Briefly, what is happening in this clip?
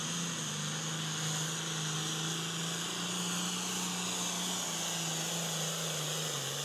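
Turbocharged diesel engine of a John Deere hot farm pulling tractor at full power hauling the sled.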